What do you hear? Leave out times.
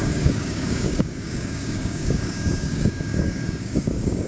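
Jet engines of a landing Embraer 190 regional jet on short final and touchdown: a steady rushing drone over a heavy, uneven low rumble.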